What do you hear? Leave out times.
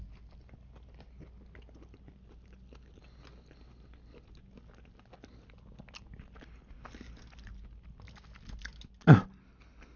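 Close-up chewing of a bite of a breaded-steak torta: faint crisp crunches and wet mouth clicks.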